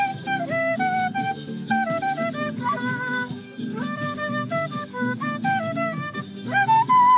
Maybachufer, Berlin, Deutschland - Flute player from Chile busking
A flute player from Chile performing by the canal to a playback track.
Sunny Sunday, summer has just started, after a humid midsummer night.
Recorded on a Sony PCM100